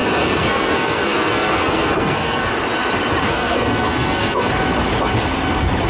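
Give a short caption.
Eizan Railway Deo 723, a single-car electric train, running away after departure, its running noise slowly fading as it recedes, with a few sharp clacks from the rails.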